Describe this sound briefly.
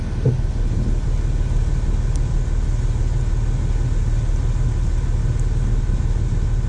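Off-road 4x4 driving slowly along a muddy lane, the engine's low running under rough noise from the tyres and wind on an outside-mounted microphone.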